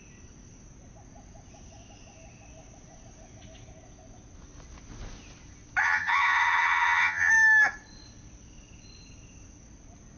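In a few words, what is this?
rooster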